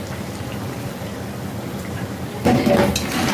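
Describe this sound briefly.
A wire-mesh skimmer knocks and clinks against a steel kadhai and a plate as fried potato bhajiye are lifted out of the oil.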